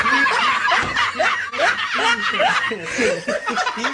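Laughter: voices snickering and chuckling in short repeated bursts.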